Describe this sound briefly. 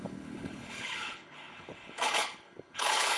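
Cordless impact driver driving self-drilling screws through the steel frame into the wooden tabletop.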